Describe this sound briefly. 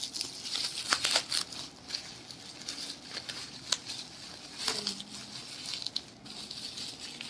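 Black bubble-lined plastic wrapping being crinkled and pulled open by hand: continuous rustling with many sharp crackles of the plastic.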